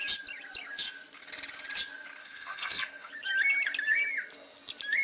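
Wild birds chirping and calling in forest, many short sharp chirps over a long steady high-pitched tone, with a longer repeated call about two-thirds of the way through.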